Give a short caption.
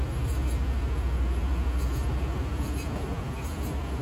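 Sumitomo HA45W asphalt finisher's diesel engine running steadily during paving, a deep continuous rumble.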